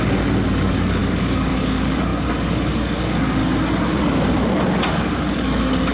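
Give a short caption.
Sany SC75 mini excavator's diesel engine running steadily while it works, with scattered knocks and scrapes of rock and gravel under the bucket and tracks.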